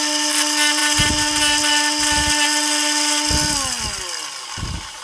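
INGCO water-pump electric motor driving a sanding disc, running with a steady hum while a wood block is pressed against the abrasive and sanded with a gritty hiss. About three and a half seconds in, the motor's hum falls in pitch as it winds down.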